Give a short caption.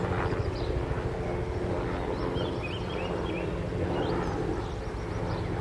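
DJI quadcopter drone's propellers humming steadily, with short high chirps, like birds calling, scattered throughout.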